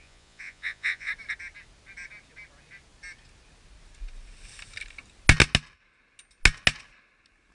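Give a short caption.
Rapid runs of duck quacking, in two stretches, broken by loud shotgun shots.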